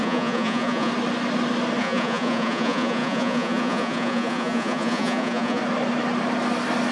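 Heavy machinery running at a steady speed: a constant drone with an even hum.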